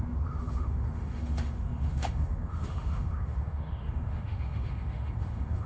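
A bird calls a short phrase twice, about two seconds apart, over a steady low rumble and a faint steady high-pitched tone. A couple of sharp clicks come between the calls.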